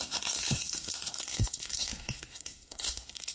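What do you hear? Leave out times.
Foil wrapper of a Pokémon card booster pack being torn open and crinkled by hand.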